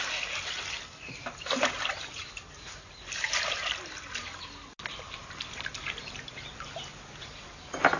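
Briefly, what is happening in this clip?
Peeled purple-fleshed potatoes being washed by hand in water in a stainless steel bowl: splashing and rubbing.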